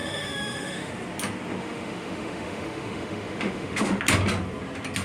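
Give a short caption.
Long Island Rail Road M9 railcar running on the rails, a steady rumble heard inside its restroom. Sharp clicks and clunks come from the restroom door's lever latch and push-button lock.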